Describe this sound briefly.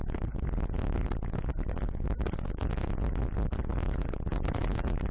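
Mountain bike rolling fast over a rough gravel and dirt road: heavy rumble and rattling from the tyres and frame, with dense clicks and knocks, and wind buffeting the camera microphone.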